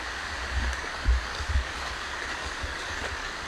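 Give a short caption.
Small rocky forest stream running, a steady rush of water, with scattered low thumps on the microphone.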